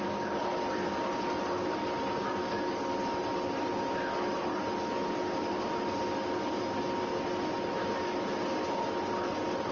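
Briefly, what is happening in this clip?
Bolliger & Mabillard roller coaster train being pulled up a chain lift hill: a loud, steady mechanical drone with a constant hum from the lift.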